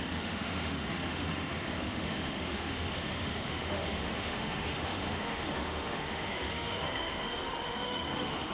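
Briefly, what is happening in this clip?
Long freight train of covered hood wagons rolling past on steel rails, a steady rumble of wheels.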